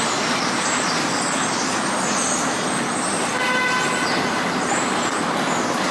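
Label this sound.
ambient noise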